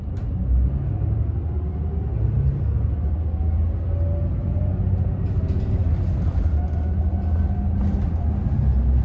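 Isuzu Erga city bus under way: its diesel engine and drivetrain give a steady low drone, with faint whines gliding up and down. The sound grows louder about half a second in, then holds.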